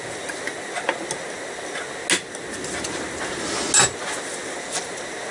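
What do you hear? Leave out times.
Small metallic clicks and clinks of circlip pliers fitting a steel circlip onto a gear shaft in an engine crankcase, scattered and irregular.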